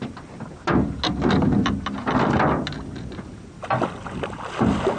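Knocks and thumps on a small boat as a pole is handled on deck. The loudest comes about a second in and another near the end, with a run of smaller clicks and rattles in between.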